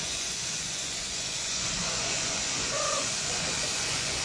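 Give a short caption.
Steady rushing hiss with faint distant voices.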